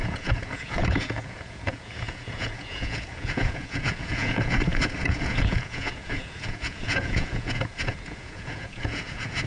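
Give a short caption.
Handling noise of a small action camera being picked up and moved on the grass: rumbling scrapes and sharp knocks against its housing.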